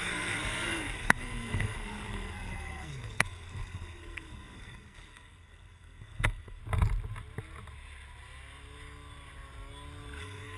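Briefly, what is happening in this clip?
Arctic Cat snowmobile engine pulling away.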